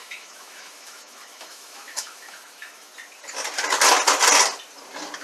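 Kitchen utensils clattering for about a second, a little under three and a half seconds in, as a whisk is picked up. Before that there is only faint room tone with a single light click.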